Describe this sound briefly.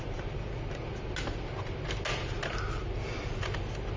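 Sharp, irregular plastic clicks and taps from the HP G6 laptop's plastic chassis parts being handled and pressed into place.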